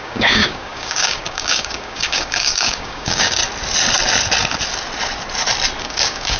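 Clear plastic shrink wrap being picked open and torn off a paperback manga volume: irregular crinkling and tearing in many short crackles.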